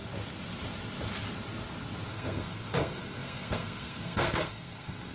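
Cabbage, carrots and pork frying in a non-stick wok with a steady sizzle, while a spatula scrapes and stirs against the pan. A spatula knock comes about three seconds in, then two sharper, louder knocks close together near the end.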